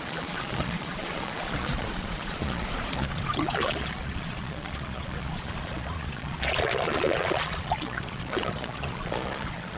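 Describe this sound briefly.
Shallow creek water running steadily over gravel and stones, with a few short louder splashes.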